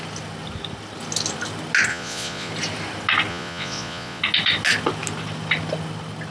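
A few short, sharp clicks and snaps as Life Savers mints are broken into pieces and handled over a soda bottle, the loudest about one and a half seconds in and a cluster around four and a half seconds in, over a faint steady hum.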